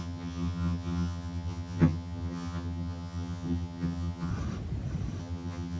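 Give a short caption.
Water-soluble graphite pencil sketching on dry sketchbook paper.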